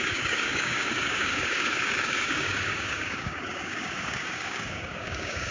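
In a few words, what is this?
pool waterfall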